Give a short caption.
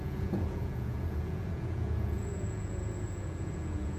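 Cabin noise of a LiAZ 5292.71 city bus under way.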